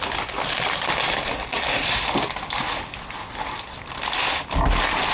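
Black plastic mailer bag crinkling and rustling as it is handled and opened, with a sharp click about a third of the way in and a heavy thump near the end.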